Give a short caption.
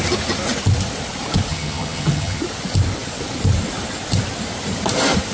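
Pigs grunting low and short, half a dozen times at uneven intervals, with light clicking and shuffling around them.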